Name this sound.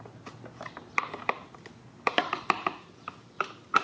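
plastic clips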